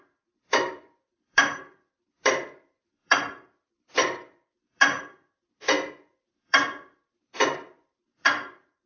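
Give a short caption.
Comtoise clock ticking steadily at about 70 beats a minute, each tick a sharp click that dies away quickly.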